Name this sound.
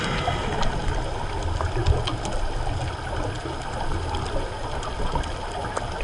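scuba bubbles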